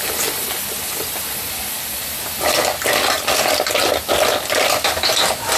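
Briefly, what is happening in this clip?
Snails in their shells tipped into a hot aluminium pot and sizzling.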